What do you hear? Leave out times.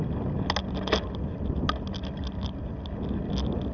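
Bicycle ride on an asphalt street: steady low rumble of wind on the microphone and tyres, with scattered sharp clicks and rattles.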